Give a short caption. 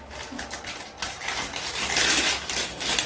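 Plastic potato-chip packet crinkling and rustling as a hand rummages inside it for chips, with many small crackles.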